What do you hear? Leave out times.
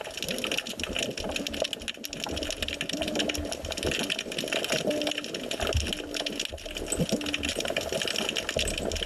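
Underwater sound picked up by a GoPro in its waterproof housing: a constant crackle of irregular clicks and knocks, with short low humming notes now and then.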